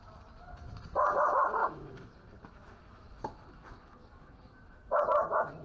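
A dog barking in two quick runs of three or four barks, one about a second in and one near the end. Between them comes a single faint sharp knock, likely a racket hitting a tennis ball.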